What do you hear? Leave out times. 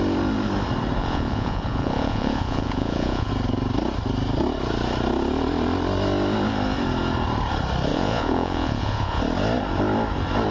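Motocross dirt bike engine at race pace, heard up close from on board, its pitch rising and falling as the throttle is worked through turns and jumps.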